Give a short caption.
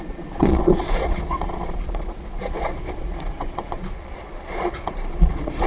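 Wind buffeting a camera mounted on the strut of a leading-edge inflatable tube kite in flight, with the kite's fabric and lines flapping and rustling.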